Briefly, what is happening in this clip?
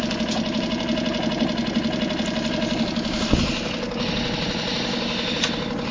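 Small boat's outboard motor running.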